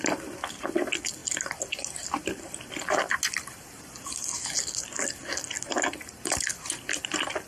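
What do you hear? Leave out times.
Close-miked biting and chewing of soft mochi ice cream, with many short, sharp wet mouth clicks and smacks.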